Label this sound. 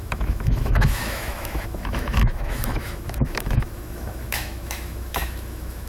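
clicks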